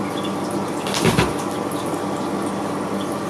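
A cat bumping the glass vase of treats: one short knock about a second in, over a steady faint hum with light scattered ticks.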